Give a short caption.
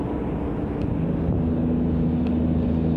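Steady low rumble of city traffic, with an engine hum that comes and goes.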